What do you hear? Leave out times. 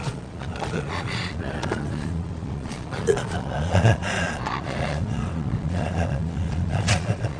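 A person's strained gasping and breathing over a steady low rumble, with a few soft rustles and a faint click.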